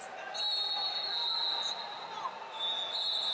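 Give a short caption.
Echoing ambience of a busy wrestling gym: many voices of coaches and spectators.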